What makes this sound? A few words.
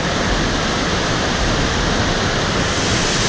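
waterfall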